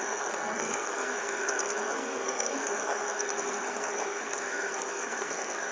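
Steady background hiss and hum with faint, rapid high-pitched ticking; no speech.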